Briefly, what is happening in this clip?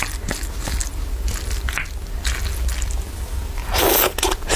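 Close-miked chewing and crunchy bites of a rice bowl topped with fried pieces, egg and shredded potato, in irregular clusters, with a spoon scraping and clicking in the bowl. A steady low hum runs underneath.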